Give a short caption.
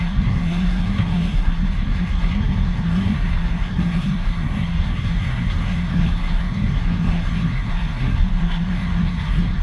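Harley-Davidson Dyna Fat Bob's V-twin engine running steadily, with no rise or fall in revs.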